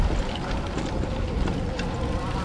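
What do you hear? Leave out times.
Electric bike motor whining at a steady pitch while riding, over a low rumble from the trail.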